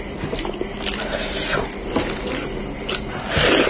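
Eating rice by hand: fingers squeezing and gathering soft cooked rice on a metal plate, with wet chewing mouth sounds and a sharp click near the end.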